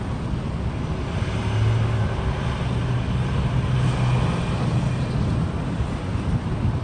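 Road traffic: a steady low rumble, with a motor vehicle passing and its engine hum swelling from about a second in and fading after five.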